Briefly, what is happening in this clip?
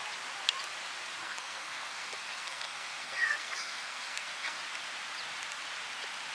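Steady hiss of moving water.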